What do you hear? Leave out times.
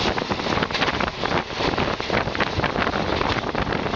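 Wind rushing over a microphone held out of the open window of a moving passenger train, over the train's running noise on the track. Loud and steady throughout.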